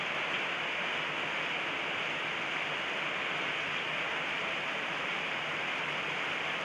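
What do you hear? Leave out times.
Heavy typhoon rain pouring down steadily onto roofs and pavement: a dense, even hiss at a constant level.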